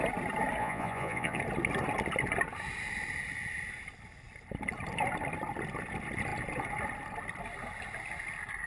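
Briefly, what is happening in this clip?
Underwater sound heard through a waterproof camera housing.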